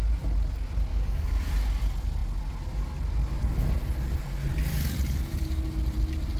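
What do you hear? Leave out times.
Steady low rumble of a car driving slowly through town streets, with engine and road noise heard from inside the car.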